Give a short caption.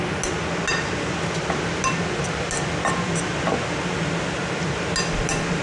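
Metal kitchen tongs clinking against a serving bowl as orzo and watercress are tossed together: about ten sharp clinks at uneven intervals.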